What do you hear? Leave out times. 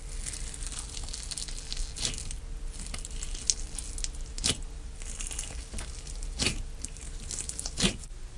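Crunchy slime full of sprinkles and foam beads being poked and squeezed with fingers, giving a soft crackle and crunch with scattered sharp pops.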